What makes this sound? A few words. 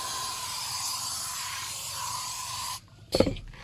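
spray can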